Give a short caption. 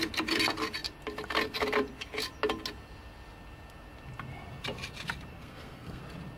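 Hand scrubbing and scraping grime off a rusty drum brake backing plate fouled by a leaking wheel cylinder.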